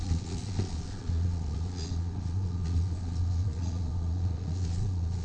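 Steady low hum of a motor yacht's onboard machinery, with a few light knocks over it.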